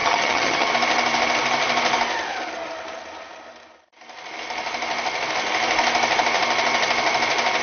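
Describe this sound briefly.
Frister + Rossmann 1080 electric sewing machine stitching through several layers of denim and other heavy fabric, in four separate runs.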